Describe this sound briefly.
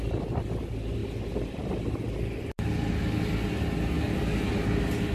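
Loud, steady engine rumble with wind and water noise.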